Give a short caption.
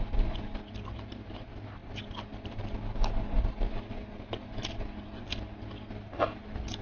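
Close-miked eating: chewing and mouth sounds with scattered sharp clicks of a metal spoon against a clay dish.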